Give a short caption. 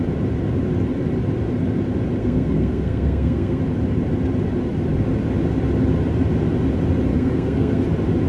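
Steady low rumble of a car heard from inside its cabin, the engine idling while stopped at a light.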